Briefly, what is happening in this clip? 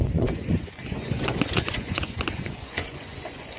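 Bicycle rolling over tarmac, with scattered rattling and clicking from the moving bike.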